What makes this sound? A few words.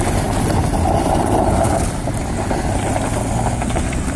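car traffic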